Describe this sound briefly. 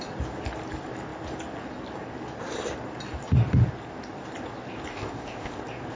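Eating sounds: chewing and soft clicks of fingers mixing rice on plates as two people eat by hand.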